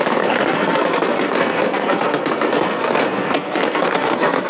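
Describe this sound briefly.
Fireworks going off at close range in a continuous, dense barrage of crackling and popping, with sharp cracks packed closely together and no pause.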